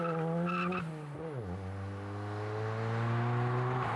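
Ford Sierra Sapphire Cosworth's turbocharged 2.0-litre four-cylinder engine accelerating away. About a second and a half in the note dips and drops to a lower pitch with a gear change, then climbs steadily under load until it drops away near the end.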